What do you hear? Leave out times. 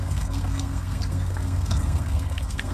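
Water trickling and pouring over a steady low hum.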